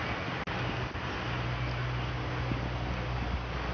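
Steady wind noise on the microphone over a continuous low hum. The sound cuts out briefly under a second in.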